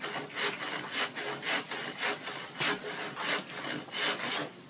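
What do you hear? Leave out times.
Hand saw cutting through a tree's wood, in several bouts of rapid back-and-forth strokes with short pauses between.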